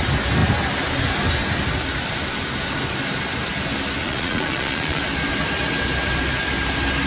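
Vögele asphalt paver's diesel engine running steadily, with a faint, steady high whine over the engine noise.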